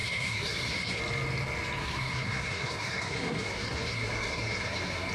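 Hot cooking oil sizzling steadily in a wok over a gas flame, with a steady hum underneath.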